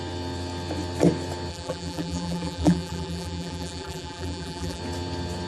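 Two sharp knocks about a second and a half apart as oiled balls of bread dough are set down on a metal baking tray, over a steady low electrical hum.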